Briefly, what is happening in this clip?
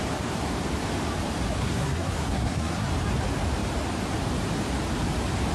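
Fast-flowing Spiti River whitewater rushing over rocks in a steady, full roar.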